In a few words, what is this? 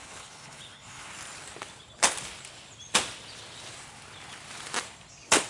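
plant stems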